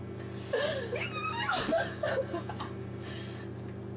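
A girl's playful, wordless whimpering and squealing: a few short, high vocal cries bunched between about one and two and a half seconds in.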